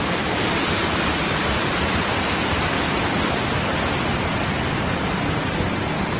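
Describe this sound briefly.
Rushing creek water tumbling over rocks: a steady, dense rush without pause.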